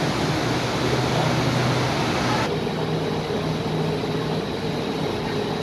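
Steady background ambience: an even hiss with a low hum, like air-handling noise in an enclosed space. The highest part of the hiss cuts out abruptly about two and a half seconds in, and the rest carries on steadily.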